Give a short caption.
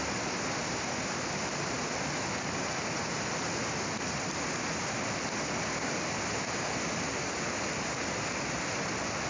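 Kennebec River in flood, rushing water making a loud, steady hiss.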